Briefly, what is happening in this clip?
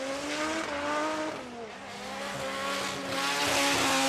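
Drift car engines revving hard, rising and falling over and over through slides, with tyre squeal.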